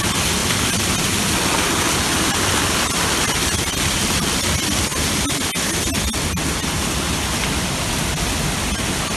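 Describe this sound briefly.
Waterfall: a steady rush of water cascading over rock.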